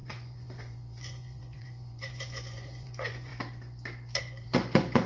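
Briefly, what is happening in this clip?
A seasoning shaker bottle shaken over a bowl of raw chicken drumsticks: scattered light clicks and taps.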